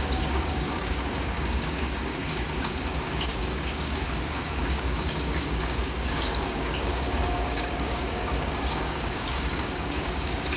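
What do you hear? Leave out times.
Light rain falling on a grass lawn: a faint, steady hiss with many scattered drops ticking throughout.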